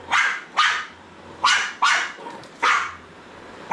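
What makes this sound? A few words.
dog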